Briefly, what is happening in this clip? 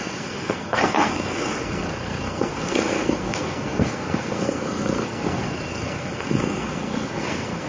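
Cat purring steadily while being stroked, the purr swelling and easing with its breathing. A few short sharp clicks sound over it.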